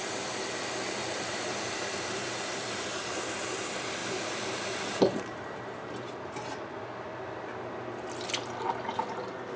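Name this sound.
water tap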